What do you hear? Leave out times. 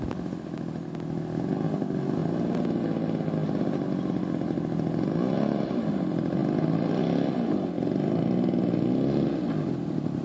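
Engine of a radio-controlled model airplane running as it taxis on the ground.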